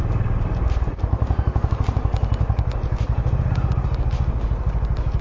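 Honda H'ness CB350's single-cylinder engine running at low revs while the motorcycle rolls slowly over a rough dirt road; its even, low exhaust beat turns into distinct separate pulses about a second in. Scattered sharp clicks sound over the top.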